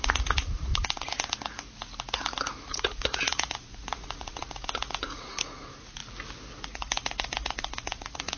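Big powder brush and powder being worked close to the microphone: dense, rapid crackles and clicks, with a few low thuds about half a second in.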